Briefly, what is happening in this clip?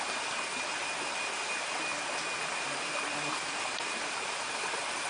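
A steady, high insect drone over a constant background hiss.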